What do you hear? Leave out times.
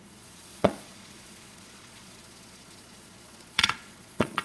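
Baking soda fizzing as vinegar is poured onto it.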